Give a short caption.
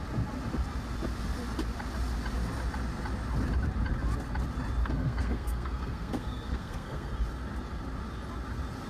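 Inside a city bus: its engine running with a steady low hum under the road noise as the bus drives along.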